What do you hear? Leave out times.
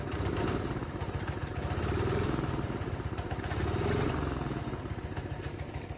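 A chopper motorcycle's engine running, its firing pulses steady and even.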